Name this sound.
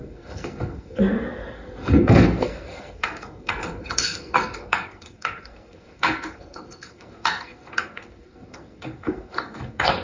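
screwdriver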